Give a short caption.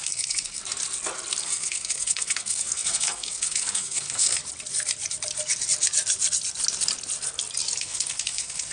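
A brush scrubbing the inside of a plastic bird drinking tube in rapid scratchy strokes, with tap water running and splashing into a basin.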